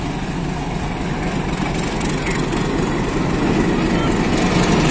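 Diesel locomotive engine running as the locomotive rolls slowly past close by, growing steadily louder as it draws alongside.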